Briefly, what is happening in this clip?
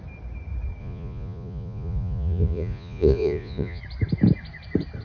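Small birds chirping and trilling in short repeated phrases over a steady low rumble.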